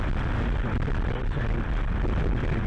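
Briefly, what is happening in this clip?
Steady, loud cabin noise of an Infiniti G37 cruising at highway speed: tyre, wind and engine rumble mixed together, with no clear break or change.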